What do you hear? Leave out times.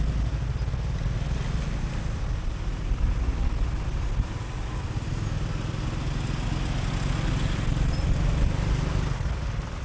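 Motorbike and road-traffic noise with a steady low rumble.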